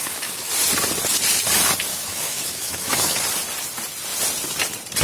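Footsteps crunching through dry bamboo leaf litter, with bamboo stems and leaves rustling and brushing past and scattered sharp snaps and clicks of twigs.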